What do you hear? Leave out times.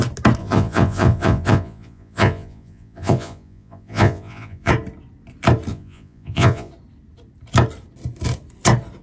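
Kitchen knife chopping onion and other vegetables on a wooden cutting board.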